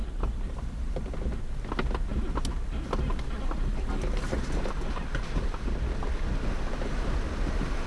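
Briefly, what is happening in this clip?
Jeep driving slowly over a rocky off-road trail: a steady low rumble with wind buffeting the microphone, and scattered knocks as it goes over rocks.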